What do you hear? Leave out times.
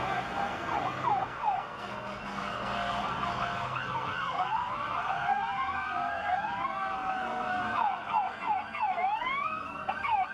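Several emergency vehicle sirens sounding at once as fire apparatus pull out, mostly rapid yelp sweeps overlapping one another.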